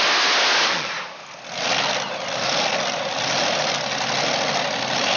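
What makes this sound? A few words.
tractor engine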